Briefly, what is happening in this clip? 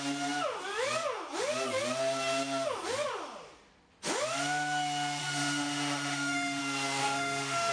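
Orbital sander running at a steady pitch while sanding filler on a plastic bumper bar.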